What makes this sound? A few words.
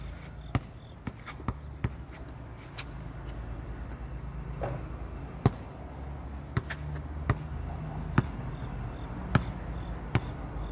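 impacts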